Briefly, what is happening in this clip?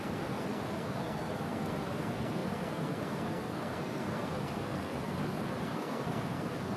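Steady rushing of river water.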